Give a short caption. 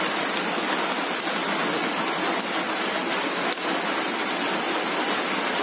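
Heavy rain falling, a steady even hiss with a few faint ticks.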